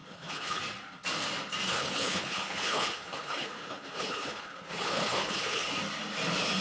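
Vintage 1/24 scale slot car with a padlock-style motor in a brass kit chassis running around a routed track: a steady motor whine under the scraping of its stiff steel guide braid and hard rear tires on the slot and rails. It gets louder about half a second in and again about four and a half seconds in.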